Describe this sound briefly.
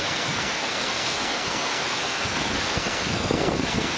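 Heavy rain pouring steadily in a summer thunderstorm.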